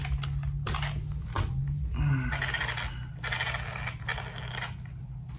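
Sharp clicks and short bursts of light rattling as the plastic chassis and parts of a radio-controlled truck are handled, over a steady low hum.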